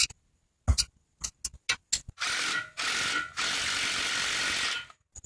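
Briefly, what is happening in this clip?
Scattered clicks and knocks of hand tools and parts being handled.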